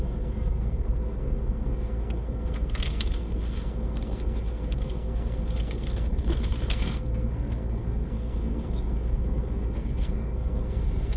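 Steady low rumble of a car driving, heard from inside the cabin: engine and road noise with a constant hum. A couple of brief scraping or rattling noises come about three and seven seconds in.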